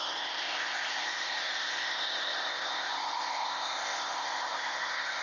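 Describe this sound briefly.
Polishing machine running steadily with a felt pad and glass polishing paste pressed against a car's rear window, cutting out sandpaper scratches: a constant whirring hum with one steady tone.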